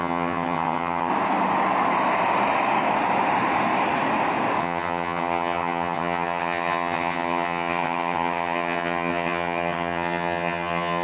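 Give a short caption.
Vans and light trucks of a vehicle convoy driving past: a steady rush of engine and tyre noise.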